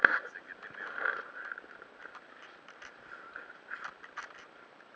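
Irregular light taps, knocks and scrapes of a camera being handled and shifted about, muffled and faint.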